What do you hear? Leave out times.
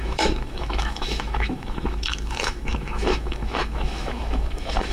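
Close-miked chewing and biting: irregular crisp crunches of a person eating a mouthful of food and biting into a fresh cucumber.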